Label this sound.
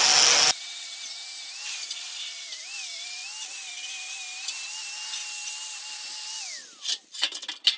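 angle grinder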